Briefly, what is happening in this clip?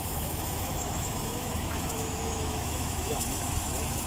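Outdoor ambience.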